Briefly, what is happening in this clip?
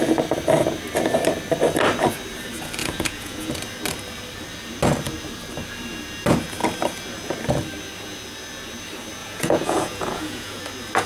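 Hard sections of a mini-nuke replica being handled, fitted together and set down on a wooden workbench.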